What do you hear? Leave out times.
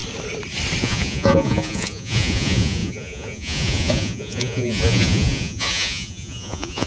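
Split firewood being pushed and knocked against stones while a dying wood fire is tended, with scattered sharp knocks.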